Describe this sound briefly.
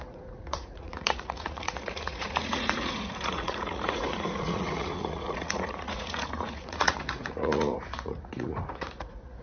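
Plastic drink pouch and thin plastic water bottle crinkling and clicking as they are handled.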